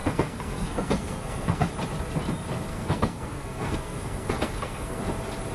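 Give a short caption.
Toyama Chiho Railway 10020 series resistance-controlled electric train, on ex-Eidan 3000 series running gear, running between stations as heard from inside the car. The wheels clatter over rail joints under a steady rumble, with a thin whine that rises slowly in pitch.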